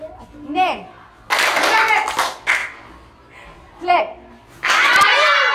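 A group of schoolchildren answering short spoken commands in chorus. They clap together and shout their names all at once, in two loud bursts about three seconds apart.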